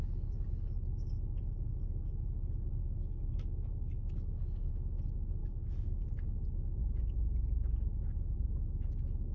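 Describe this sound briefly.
A person chewing sushi, with scattered small clicks of wooden chopsticks and food packaging, over a steady low rumble inside a car.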